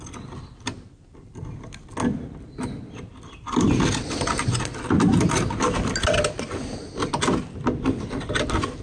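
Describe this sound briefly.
A long metal tool scraping and knocking inside the bottom of a rusty steel Land Rover pillar, breaking out packed dried mud and rust flakes.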